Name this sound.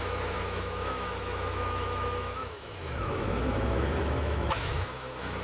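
sawmill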